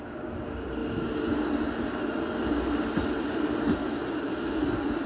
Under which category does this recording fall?
Sound effects > Vehicles